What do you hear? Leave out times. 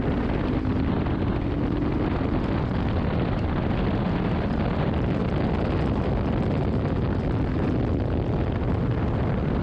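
Kawasaki KLE 500's parallel-twin engine running as the motorcycle is ridden.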